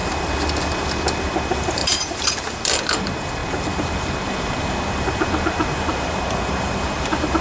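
Socket ratchet clicking in two short bursts about two and three seconds in, as the valve cover bolts on a Briggs & Stratton OHV engine are tightened down.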